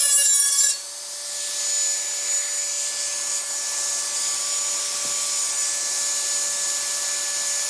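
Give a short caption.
Dremel 4000 rotary tool sharpening a metal tool edge, running at high speed with a steady high whine.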